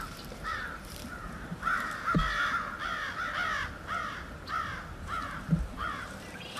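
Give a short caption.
Several crows cawing over and over, their calls overlapping, stirred up by a rabbit distress call. A few faint low knocks come in between.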